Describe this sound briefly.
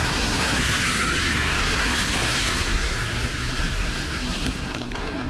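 A car passing on a wet road.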